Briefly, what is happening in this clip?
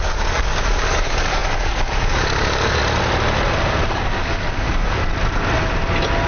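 A McCormick tractor's diesel engine running steadily as it pulls a reversible plough through the ground, with a thin steady whine over the deep engine rumble for much of the time.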